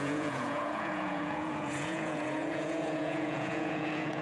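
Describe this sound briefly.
Drift cars sliding through a corner, their engines revving up and down again and again, with tyres squealing and skidding throughout.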